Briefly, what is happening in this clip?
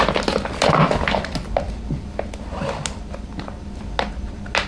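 Thin clear plastic packaging bag crinkling in irregular bursts as it is handled and opened around hard plastic toy tea-set pieces.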